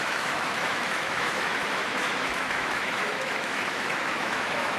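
A crowd applauding steadily, a continuous dense clapping without breaks.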